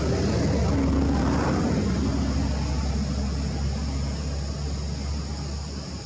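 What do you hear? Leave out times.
Motor vehicles passing by over a steady low engine hum.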